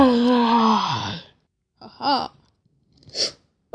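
A person's voice gives a long wordless cry that falls in pitch and lasts about a second and a half. About two seconds in there is a short wavering vocal sound, and near the end a brief breathy puff.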